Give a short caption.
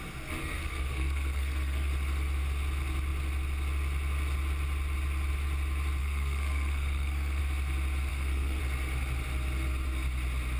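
M35A2 deuce-and-a-half's turbocharged multifuel inline-six engine running under load, heard from inside the cab while driving.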